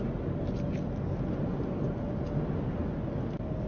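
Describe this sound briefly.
Steady drone of a lorry's engine and tyres heard inside the cab at motorway speed.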